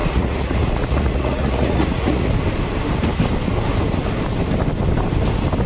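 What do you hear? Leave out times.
Steady low rumble and wind rush of a moving vehicle, with a few faint clicks.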